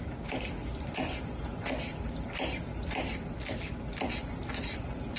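Kitchen knife chopping a pile of fresh cilantro on a plastic cutting board: a string of short, sharp taps of the blade on the board, a little under two a second.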